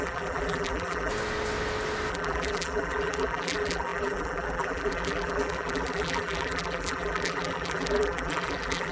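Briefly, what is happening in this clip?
Steady room noise: an even hiss with a constant hum, and a few faint ticks from hands handling wires and tape on the bench.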